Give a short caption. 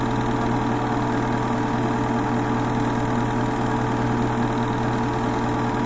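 Steady hum of a movie projector's motor and fan running, unchanging throughout.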